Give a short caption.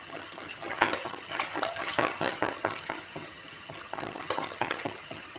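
A fork whisking raw eggs in a well of flour on a wooden board, beating the yolks into the whites. The tines make a quick, irregular run of wet clicks and ticks through the liquid egg.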